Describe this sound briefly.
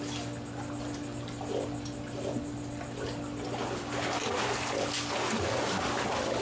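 Pool water sloshing and splashing as a dog paddles and a child swims freestyle.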